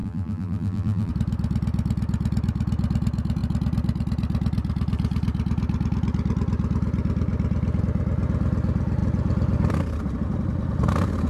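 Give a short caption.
2007 Yamaha Road Star Warrior's 1670 cc air-cooled V-twin idling steadily through a Cobra aftermarket exhaust.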